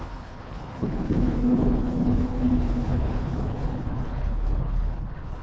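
A vehicle crossing the road bridge overhead: a low rumble with a steady hum that swells suddenly about a second in and fades away near the end.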